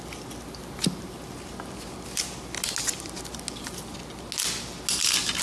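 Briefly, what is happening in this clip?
Trading-card pack's foil wrapper being torn open and crinkled.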